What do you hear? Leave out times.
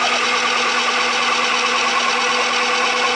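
Governor test rig running steadily with a Woodward EG3P actuator mounted.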